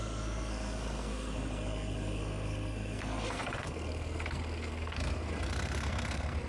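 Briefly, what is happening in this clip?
Diesel engines of a JCB 3DX backhoe loader and a Mahindra 475 DI tractor running steadily, with a few sharp knocks and clatters from the bucket and falling soil during loading.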